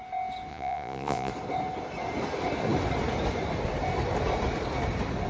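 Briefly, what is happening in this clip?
A KiHa 261 series diesel limited express train passing at speed.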